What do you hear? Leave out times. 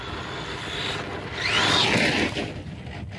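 Radio-controlled monster truck driven hard on loose gravel.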